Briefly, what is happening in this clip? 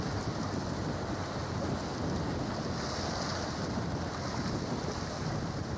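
Wind buffeting the microphone over the wash of sea waves, a steady rushing noise that swells and eases.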